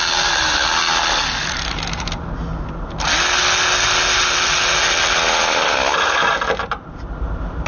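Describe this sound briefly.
Handheld power ratchet running in water pump bolts in two spins.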